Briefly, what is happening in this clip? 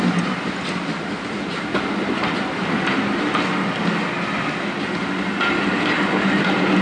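GWR Small Prairie 2-6-2 tank engine No. 5542 working a train.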